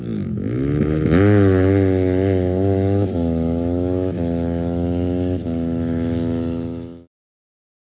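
A deep, loud droning tone that swoops down and back up in pitch at the start, then holds steady with a few small jumps in pitch, and cuts off abruptly a little before the end.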